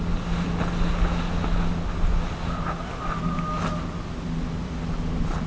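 Outdoor ambience dominated by a low rumble of wind on the microphone, with a steady low hum underneath. A few faint clicks and knocks, the sharpest about three and a half seconds in.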